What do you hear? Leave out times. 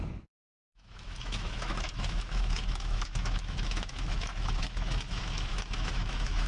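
Hail and rain pelting a car's windscreen and roof, heard from inside the car: a dense patter of sharp ticks over a steady rush.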